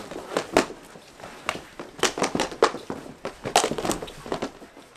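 Mini hockey sticks clacking against each other, the puck and the rink floor as players scramble and fall, a quick irregular run of sharp knocks.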